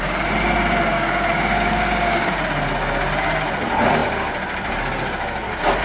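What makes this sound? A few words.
garbage truck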